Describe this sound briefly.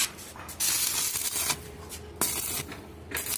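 Stick (arc) welding on a stainless steel pipe railing joint.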